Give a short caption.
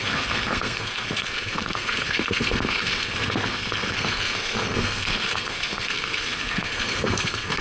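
Mountain bike rolling down a gravel road: tyres crunching and crackling over loose stones, with scattered clicks and rattles.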